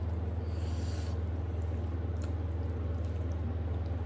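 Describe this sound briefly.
Close-up eating sounds: fingers mixing and squishing rice and curry on a metal plate, with chewing and scattered soft mouth clicks over a steady low hum.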